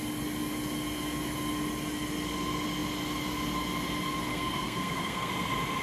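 Taiwan Railway EMU3000 electric multiple unit pulling out of the station, running past with a steady electric whine over the low rumble of its wheels.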